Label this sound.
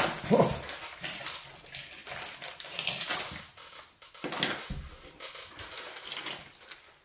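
plastic packaging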